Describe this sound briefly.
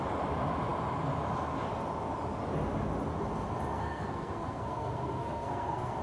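Kawasaki C151 metro train running at speed, heard from inside the car: a steady rumble of wheels on rail, with a whine that holds around the same pitch throughout.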